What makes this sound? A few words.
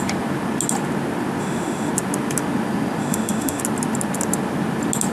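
computer mouse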